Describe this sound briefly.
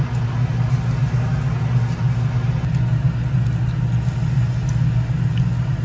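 Table-top automatic rotating kebab grill running with a steady low hum, with a few faint metallic clicks from the turning skewers.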